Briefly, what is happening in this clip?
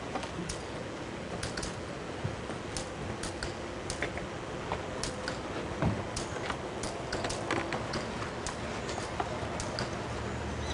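Sparse, irregular light clicks and knocks.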